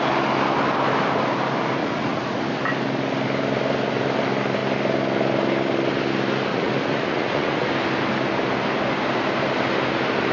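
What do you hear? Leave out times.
An engine running steadily: a constant low hum with several fixed-pitch tones, under a wash of outdoor noise.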